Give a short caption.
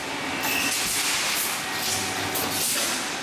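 Pneumatic wire mesh welding machine running: a quick series of hisses and metallic clanks as its air-driven welding heads cycle.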